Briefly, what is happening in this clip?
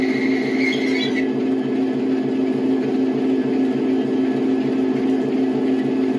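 Sound-fitted model Class 47 diesel locomotive running its recorded diesel engine sound at a steady idle as it draws to a stop.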